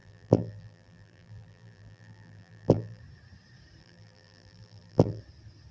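Three sharp knocks on a solar PV inverter's housing, a little over two seconds apart, each with a short low ring: tapping the case to step the inverter's LCD display to its next page.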